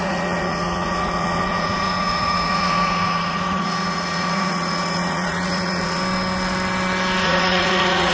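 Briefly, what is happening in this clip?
Radio-controlled scale model helicopter in flight.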